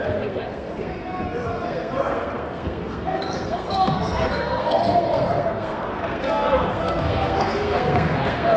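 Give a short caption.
Basketball game in a gym: crowd voices and a basketball bouncing on the hardwood court.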